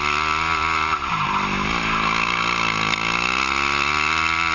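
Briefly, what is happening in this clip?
Yamaha WR250F single-cylinder four-stroke dirt-bike engine in a go-kart, heard loud onboard, its revs rising and falling repeatedly as it accelerates and slows through corners.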